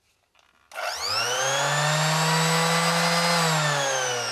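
Makita BO6030 random orbital sander test-run unloaded, held off the workpiece. About a second in the motor starts and its whine rises as it spins up, then holds steady, and near the end the pitch falls as it winds down.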